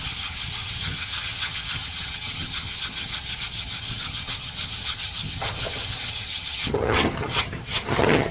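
Grain being shaken through a wooden-rimmed drum sieve over a straw basket: a steady, rasping hiss with a fast, even rhythm of shakes. Near the end it gives way to a few louder, separate swishes as grain is tossed in a flat straw basket.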